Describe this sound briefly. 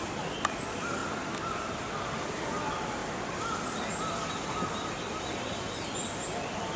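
Birds calling outdoors: short, repeated high chirps in quick pairs and threes, with lower calls in between, over a steady background hiss. Two brief sharp clicks stand out.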